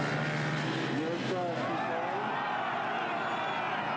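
Ice speedway motorcycles racing on an ice track, their engines running loud and steady, with the pitch rising and falling as they go round.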